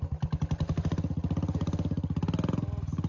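Royal Enfield Bullet 350's single-cylinder engine running with a steady, even thump as the motorcycle is ridden slowly through mud.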